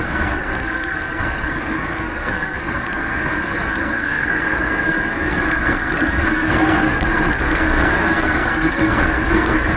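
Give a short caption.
Motorcycle engine running under way, with a steady drone whose pitch drifts slowly up and down with speed, over wind rumbling on the helmet microphone.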